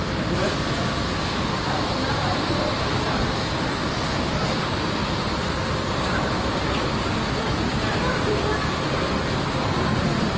Poznan, main train station, platform - between two idling trains
binaural rec. walking around the platform before getting on the train. station announcements. passengers arriving at the platform. swooshes and clatter of the idling trains on both tracks.